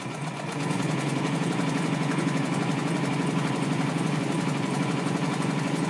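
Juki LU-562 walking-foot (unison feed) industrial sewing machine stitching through a stack of denim, set to 18 stitches per inch. It comes up to speed in about a second, holds a steady, rapid stitching rhythm, then slows to a stop near the end.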